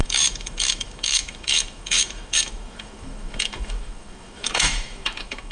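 Ratchet spanner tightening the bolt that holds a new earth cable's crimped eye terminal to the tractor chassis: a sharp knock, then six short bursts of ratchet clicking about half a second apart, then a few lighter ticks and one sharper click.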